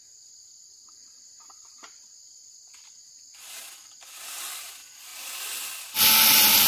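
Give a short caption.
Battery-powered mini chainsaw cutting through a green bamboo cane.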